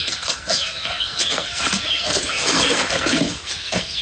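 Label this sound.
buckets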